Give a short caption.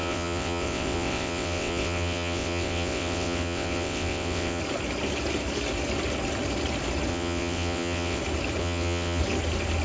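Water trickling and splashing down a rock-wall patio fountain.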